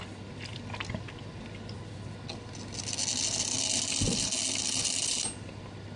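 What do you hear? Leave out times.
Gilbert kitchen clock movement's strike train let off at the half hour: faint clicks as the minute hand is turned.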